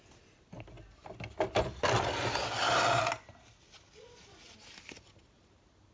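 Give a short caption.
The drip tray and metal grille of a Nespresso Lattissima Pro being handled and pulled out.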